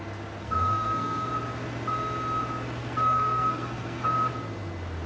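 A construction machine's motion warning alarm beeps four times, about a second apart, starting about half a second in. A diesel engine runs underneath and picks up as the beeping starts.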